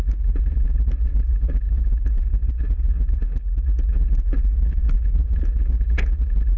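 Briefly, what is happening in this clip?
Steady, heavy wind rumble on a camera mounted on a racing wheelchair moving fast round a track, mixed with the rattle of the chair's wheels and frame, and a few sharp clicks.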